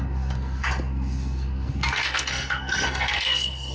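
Metallic clinks and rattles as a hydraulic hose's steel coupler end is handled and knocks against the cultivator's steel frame: a single click about a second in, then a burst of clattering over a second or so, ending in a brief thin ring.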